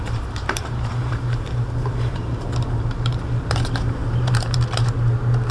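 Light, irregular plastic clicks and taps from a small toy quadcopter being handled, over a steady low hum.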